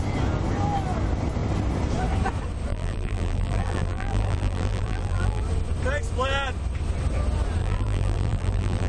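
Loud, steady drone of a jump plane's engine and propeller heard from inside the cabin in flight. Faint voices come through over it, with one brief raised call about six seconds in.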